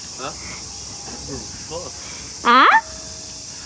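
Steady high-pitched insect chorus, with a few faint voices and one short, loud shout from a person a little under three seconds in.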